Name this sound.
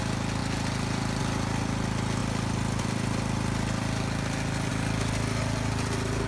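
lawn mower engine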